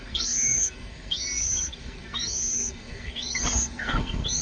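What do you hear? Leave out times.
Chinese hwamei nestlings calling.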